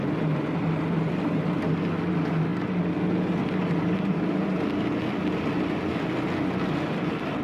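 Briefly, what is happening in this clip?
Custom off-road go-kart's engine running steadily as the kart drives slowly over grass and mud.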